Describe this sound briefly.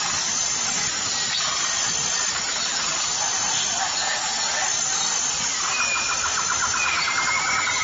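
Birds calling outdoors.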